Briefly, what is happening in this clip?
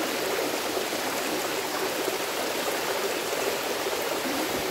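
A shallow creek running over rocks.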